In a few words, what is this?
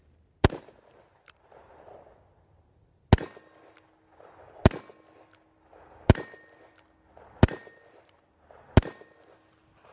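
revolver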